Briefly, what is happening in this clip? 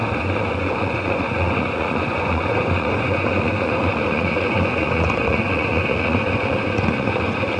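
Steady rolling rumble and hum of a model train running along its track, heard from a car riding in the train through an action camera's waterproof case: wheels on the rails and the locomotive's motor, even and unbroken.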